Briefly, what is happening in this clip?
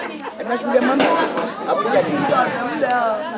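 Several people talking at once in overlapping chatter, with a woman's voice among them.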